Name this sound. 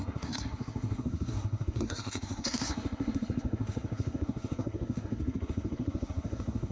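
dirt bike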